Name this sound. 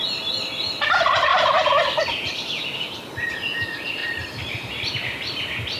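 wild turkey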